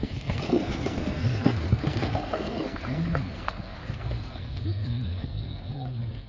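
Several dogs rushing into shallow pond water and splashing as they wade and start to swim.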